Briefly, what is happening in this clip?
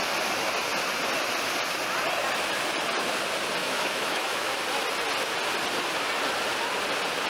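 Wave pool's machine-made waves rushing and breaking in a steady, surf-like wash of water, with the voices of many bathers mixed in.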